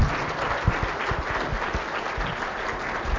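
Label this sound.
applause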